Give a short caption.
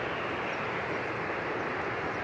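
Steady rushing of the Rhine Falls, a large waterfall, as one continuous even roar of water.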